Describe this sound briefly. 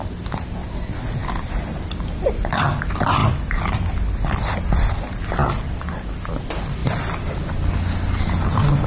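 Pug gnawing on a raw carrot: irregular bites and crunches, with a few louder crunches among quieter chewing.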